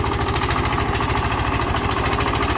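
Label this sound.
tractor engine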